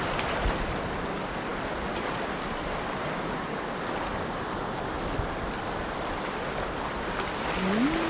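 Steady wash of surf with wind buffeting the microphone. Near the end a pitched sound rises and then holds steady.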